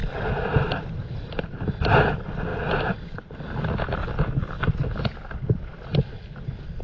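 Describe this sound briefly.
A stand-up paddleboard on choppy sea: water splashing from paddle strokes and lapping against the board, with wind buffeting the microphone.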